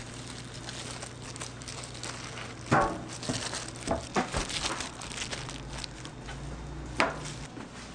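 Thin plastic food-prep gloves rustling and crinkling as hands spread croquette filling on bread slices and press them together. There are a few sharp knocks against the stainless steel work surface: the loudest about two and a half seconds in, a quick cluster a second later, and one more near the end. A steady low hum runs underneath.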